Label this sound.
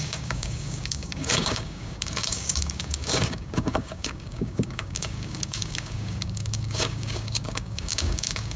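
slime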